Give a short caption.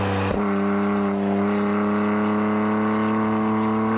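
BMW M3 F80's twin-turbo straight-six engine and exhaust driven hard: revs climb steadily.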